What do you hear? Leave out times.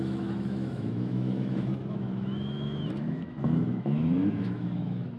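Demolition derby cars' engines revving hard, several at once, their pitch rising and falling as the cars push and ram.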